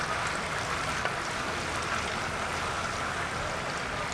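Hot oil in a large deep fryer sizzling steadily around battered chicken pieces, with small scattered crackles.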